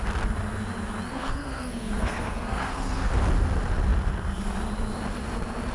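Six Propdrive 28-30S 900KV brushless motors spinning 10x5 props on a DJI F550 hexacopter in flight, heard from a camera on the frame. A steady motor hum swings up and dips in pitch around one and a half and two and a half seconds in as the throttle changes, over a low uneven rumble.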